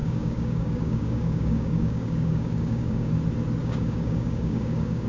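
Steady low background hum of room noise, with a faint light tap about three and a half seconds in as a card is laid down on the cloth-covered table.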